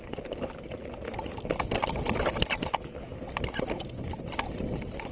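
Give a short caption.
Mountain bike clattering and rattling down a rocky dirt trail, tyres crunching over loose stones, with irregular knocks and a few louder jolts.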